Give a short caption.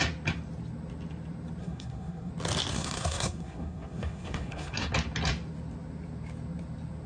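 A tarot deck being shuffled by hand: scattered taps and slides of cards.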